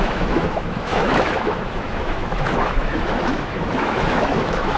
Soundscapes > Nature
lake shore-day-waves 1
Ambient recording in a lake shore. Medium wind. Some seagulls and dogs might be heard.